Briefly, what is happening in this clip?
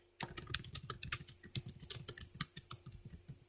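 Typing on a computer keyboard.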